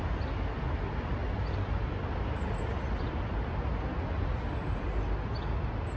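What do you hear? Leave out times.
Steady low rumble of distant city traffic outdoors, with a few faint high chirps scattered through it.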